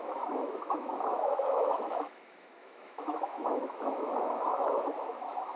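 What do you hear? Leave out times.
Muffled underwater gurgling and water noise from an underwater camera's soundtrack, played back through a laptop's small speakers, so it sounds thin with no bass. It runs in long stretches with two short breaks.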